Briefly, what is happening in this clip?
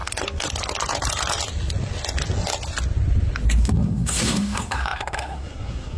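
Car tyre rolling over and crushing thin aluminium cups and plastic objects on asphalt: several bouts of crunching, crackling and snapping, over a low rumble of the tyre.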